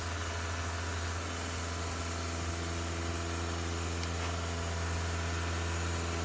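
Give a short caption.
Cook's AC-3667T portable bandsaw sawmill running steadily as its blade saws a board off an oak log.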